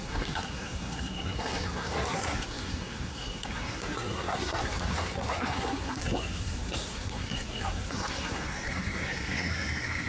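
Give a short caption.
Kayak paddle strokes: the blades dipping and splashing, with water dripping off, in a repeating rhythm. A thin, high call repeats in short notes in the background.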